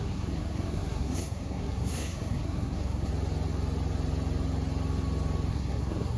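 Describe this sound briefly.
Semi-truck diesel engine idling steadily, a deep even drone, with a few faint high clicks.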